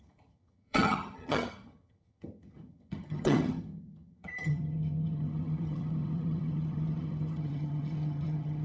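Microwave oven: a few knocks and clicks, the loudest about three and a half seconds in as the door is shut, then a short beep and the oven starts, humming steadily.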